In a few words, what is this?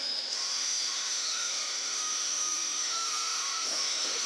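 welding arc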